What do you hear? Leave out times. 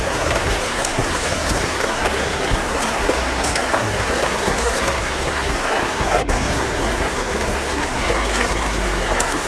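A stream running steadily.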